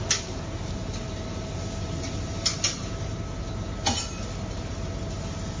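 A large knife slicing through a charred grilled steak on a cutting board, with about four short sharp clicks as the blade meets the board and the cut pieces are handled, over a steady kitchen hum with a faint steady tone.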